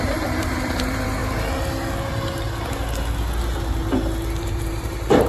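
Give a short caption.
Liebherr excavator's diesel engine running steadily as it works, with several sharp cracks and pops over it.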